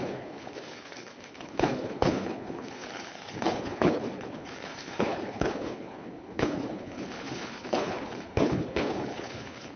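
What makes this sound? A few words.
fireworks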